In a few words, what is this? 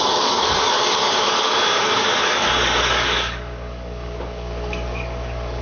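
espresso machine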